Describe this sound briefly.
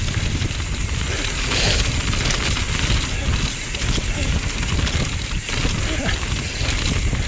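Wind buffeting an action-camera microphone on a mountain bike descending fast, with the tyres rolling over a packed dirt trail and scattered small knocks and rattles from the bike.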